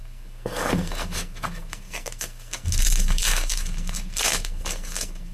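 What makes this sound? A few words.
card pack wrapper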